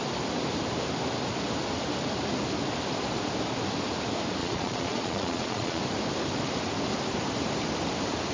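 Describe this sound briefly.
Mountain stream rushing over boulders in small cascades: a steady, even rush of white water.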